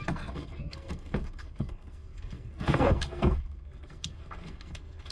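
A run of short knocks, clicks and clunks of hands-on work over a steady low hum, with a louder clattering clunk about two and a half seconds in.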